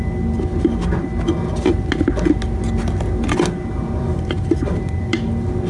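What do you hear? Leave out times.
A round bamboo lid being turned and worked against the notched rim of a bamboo tube, giving scattered light wooden clicks and taps as its tabs catch and line up with the notches.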